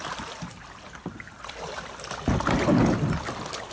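Plastic sit-on-top kayak coming in to a stony river bank: light paddle splashes and drips, then a louder, rough scrape and bump of the hull grounding on the rocks about two and a half seconds in.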